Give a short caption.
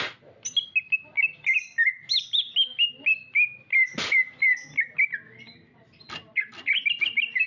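Female greater green leafbird (cucak ijo) singing in long, loud runs of quick chirps. Each run steps down in pitch and repeats again and again, with a few sharp clicks between the phrases.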